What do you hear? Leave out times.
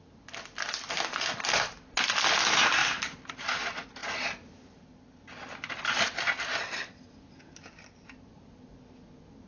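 Plastic packaging of store-bought biscuits crinkling and clattering as biscuits are taken out, in two bouts.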